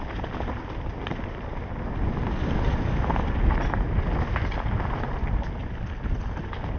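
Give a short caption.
Wind buffeting the camera microphone of a mountain bike on a fast downhill run, over the rumble of knobby tyres on a leaf-covered dirt trail, with scattered clicks and knocks of the bike rattling over bumps.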